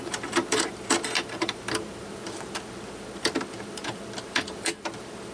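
Small metal clicks and taps as the steel needle plate of a Singer 6215C sewing machine is handled and fitted back over the bobbin area, with two louder sharp clicks close together near the end as the plate seats.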